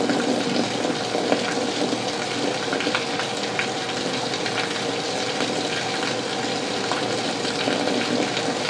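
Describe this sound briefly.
Heavy rain falling steadily in a thunderstorm, a dense even hiss of drops, with water running from a leaky gutter.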